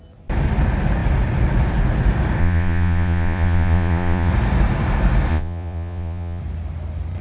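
Road and engine noise inside a car driving at highway speed, starting abruptly about half a second in. After about five seconds it drops to a quieter, steady low hum, and near the end to faint background noise.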